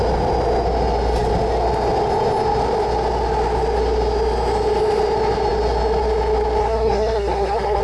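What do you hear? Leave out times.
BART train running at speed, heard from inside the passenger car.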